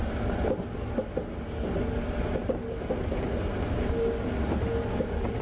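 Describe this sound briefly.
Toei 5300 series electric train (set 5319, Mitsubishi GTO-VVVF) running along the track, heard from inside the car as a steady rumble of wheels on rail.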